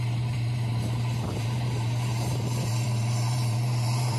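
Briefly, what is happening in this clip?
Large four-wheel-drive farm tractor's diesel engine running steadily under load with a deep, even hum.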